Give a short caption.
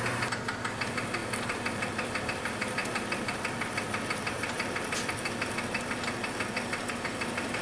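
Logan metal lathe running under power with the four-jaw chuck turning, a single-point tool cutting an internal 10 TPI thread in the bore of a chuck adapter. A steady motor and drive hum.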